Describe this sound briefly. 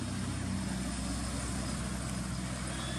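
A steady, low engine hum, like a motor vehicle idling, runs without change.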